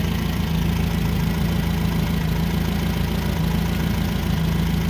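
Nissan K21 four-cylinder forklift engine idling steadily and running rough with a single-cylinder misfire, which the mechanic traces to a shorted primary winding in the number 1 ignition coil.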